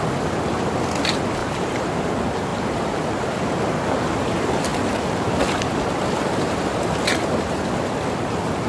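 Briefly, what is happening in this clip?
River water rushing steadily through a gold-prospecting sluice box, with a few scattered sharp clicks of gravel and small stones knocking as they wash down it.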